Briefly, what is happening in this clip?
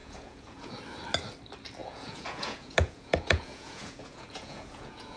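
A person chewing a mouthful of grilled bratwurst in a bun, with soft mouth sounds.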